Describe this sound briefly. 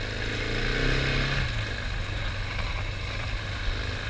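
Husqvarna 701 Enduro's single-cylinder engine running steadily at low revs on a dirt track.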